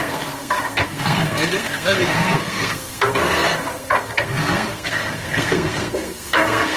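Biryani masala sizzling in a large cooking pot while a big metal ladle stirs it, with a few sharp scrapes of the ladle against the pot.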